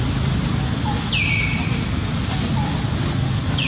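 A bird calling twice in the background, about a second in and again near the end: each call is a clear whistled note that drops in pitch and then holds for about half a second. A steady low rumble runs underneath.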